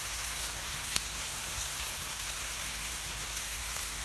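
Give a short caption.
Steady rain falling on leaves, an even hiss with occasional louder drips ticking close by.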